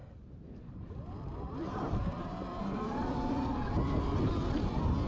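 Sur-Ron X Light Bee electric dirt bike riding off a sand dune and picking up speed on sand: a rising electric-motor whine under a rushing noise, growing steadily louder.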